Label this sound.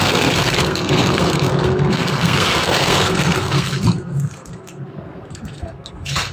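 plastic bag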